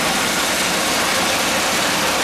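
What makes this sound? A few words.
wood chipper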